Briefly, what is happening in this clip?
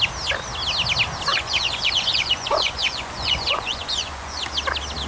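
German Buschhuhn chicks peeping: a rapid, nearly continuous stream of short, high, falling peeps. Now and then a short, low cluck from the bantam hen sounds beneath them.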